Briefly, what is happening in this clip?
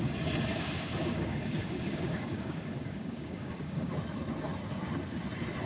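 Ocean surf breaking and washing over a rocky reef, water pouring off the rock ledges, with wind rumbling on the microphone.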